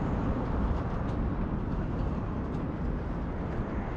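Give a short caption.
Wind buffeting the microphone: a steady, uneven low rumble with a noisy hiss above it.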